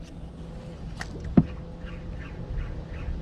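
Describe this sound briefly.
Birds, likely waterfowl, calling in short repeated notes over a low rumble.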